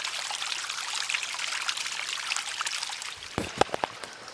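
Water trickling and splashing down a wet rock face, with many small droplet splashes, fading about three seconds in. A few sharp knocks follow near the end.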